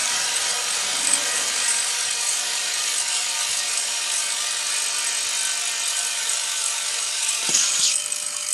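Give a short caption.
Steady hiss of compressed air rushing through a coiled air hose into an exercise ball as it inflates, supplied by a homemade air compressor built from an old refrigerator compressor. A single sharp click comes late on.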